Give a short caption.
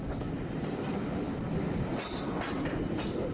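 Passenger carriages running on the rails, heard from an open carriage window: wheels rumbling and clattering over the rail joints.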